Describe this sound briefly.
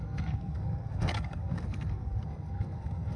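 A motor vehicle running: a steady low rumble with a faint steady whine above it and a few scattered clicks.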